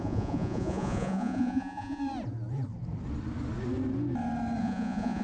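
Racing quadcopter's brushless motors (iFlight Xing 2207 1800kv on 6S, 6-inch props) whining, the pitch sliding up and down with the throttle. The whine dips and breaks off about two seconds in, picks up again, and holds steadier near the end.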